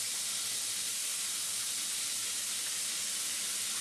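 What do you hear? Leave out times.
Paneer cubes frying in hot oil and ghee in a pan.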